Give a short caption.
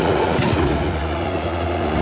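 Remote-control toy excavator working: a steady mechanical drone from its motors and gears, the pitch wavering up and down as the arm and bucket move.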